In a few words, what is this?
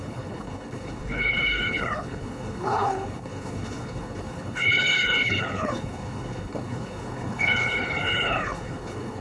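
cat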